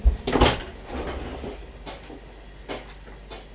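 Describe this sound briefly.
Kitchen clatter: a cooking pot and utensils being handled.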